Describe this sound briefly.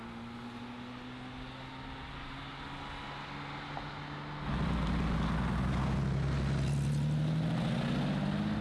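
Sports cars driving off one after another, engines revving. First a Jaguar F-Type convertible, its revs rising and falling over several gear changes.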